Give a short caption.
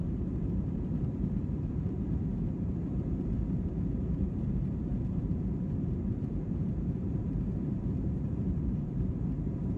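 Airbus A320's twin jet engines at takeoff power, heard inside the cabin as a loud, steady low noise with the rumble of the takeoff roll down the runway.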